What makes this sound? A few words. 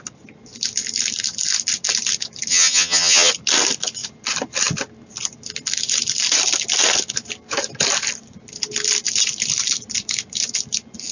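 card pack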